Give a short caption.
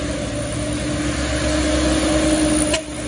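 Diesel engine of a heavily loaded tractor-trailer truck running steadily at low speed, its drone holding an even pitch as the truck rounds a bend and draws close.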